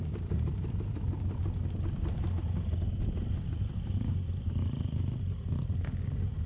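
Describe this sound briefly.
Side-by-side UTV engine working as it climbs a rutted dirt slope, its pitch wavering up and down.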